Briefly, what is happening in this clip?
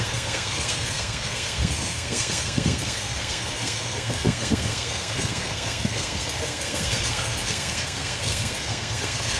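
Passenger train running along the track, heard from inside a carriage by the window: a steady low rumble from the wheels with irregular clicks and clacks over the rails.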